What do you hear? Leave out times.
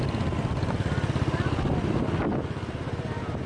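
Wind buffeting the microphone over the wash of waves, with small motorcycle engines running nearby.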